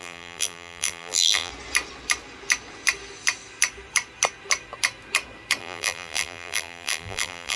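Cockatiel tapping its beak against a small hand mirror at its own reflection: a steady run of sharp taps, nearly three a second. A short call about one and a half seconds in is the loudest sound.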